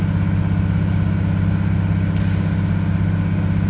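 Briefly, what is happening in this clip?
Steady low hum in the hall's sound pick-up.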